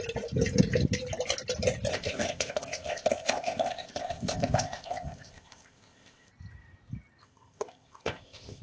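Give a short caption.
Distilled water poured in a steady stream from a plastic jug into a tall glass jar, splashing, its pitch rising as the jar fills.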